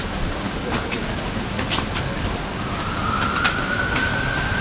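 Outdoor city ambience: a steady low rumble with scattered light clicks and knocks. From about halfway a faint high tone comes in, rising slightly and then holding, like a distant siren.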